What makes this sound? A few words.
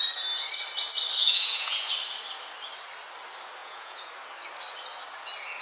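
bird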